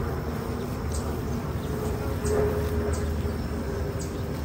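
Honeybees buzzing around an open hive: a steady low hum with a faint held tone in it, and a few brief high chirps over the top.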